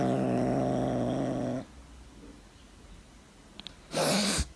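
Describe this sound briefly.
A tabby kitten growling with a wooden stick held in its mouth: long, steady low growls broken by short hisses.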